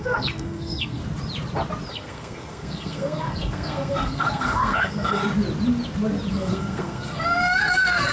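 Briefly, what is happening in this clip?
Chickens clucking and calling.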